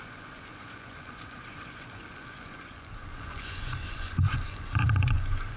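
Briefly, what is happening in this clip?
Sportfishing boat noise.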